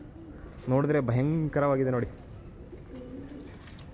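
A man's voice sounds twice in quick succession with a wavering pitch. Near the end a pigeon coos more faintly.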